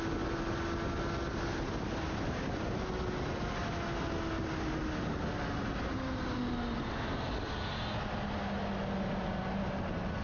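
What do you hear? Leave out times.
Kawasaki ZX-9R inline-four engine heard from an onboard camera under heavy wind rush.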